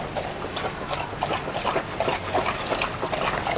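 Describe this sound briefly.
Bernese Mountain Dog lapping and slurping soup from a stainless steel bowl, a steady run of irregular wet clicks with a few sharper knocks.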